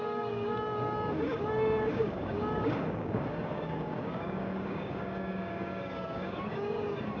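Jet ski engine running at speed. Its pitch drops just after the start, wavers around the middle and rises and falls again near the end. Water rushes and sprays against the hull throughout.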